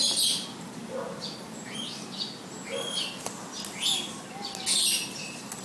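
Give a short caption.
Moluccan cockatoo biting and chewing a red chilli pepper held in its foot.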